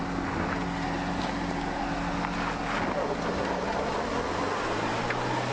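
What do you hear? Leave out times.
A 2018 Hyundai Kona AWD drives past at low speed with its engine running steadily, its tyres crunching over a dirt and gravel track.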